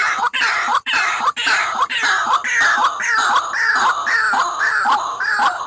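White-breasted waterhen calling: a continuous run of repeated calls, each sliding down in pitch, about two a second.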